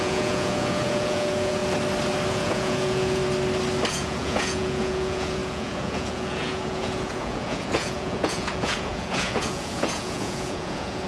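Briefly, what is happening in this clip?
JR EF81 electric locomotive pulling a container freight train out of the station.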